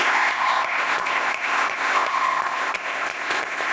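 Audience applauding, with one nearby clapper keeping a steady beat of about three loud claps a second above the rest.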